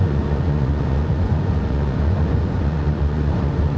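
Steady low rumble and rushing of a TGV Atlantique high-speed train running at speed, heard inside the driver's cab.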